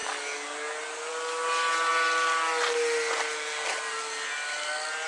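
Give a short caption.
Electric motors and propellers of radio-controlled model airplanes flying overhead.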